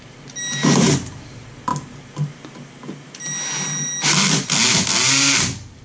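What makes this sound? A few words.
electric screwdriver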